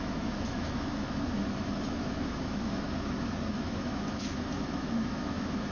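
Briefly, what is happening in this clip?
Tram running, heard from inside the cabin: a steady low rumble of the car on the rails.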